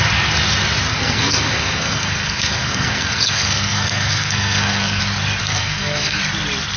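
A few faint, short chirps from a flock of sparrows foraging on a straw pile, three in all, the loudest near the end, over a low steady hum.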